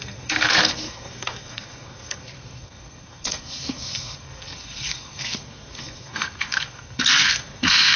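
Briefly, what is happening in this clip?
Short, raspy strokes of a tape runner laying adhesive on cardstock.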